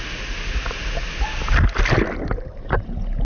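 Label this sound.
water splashing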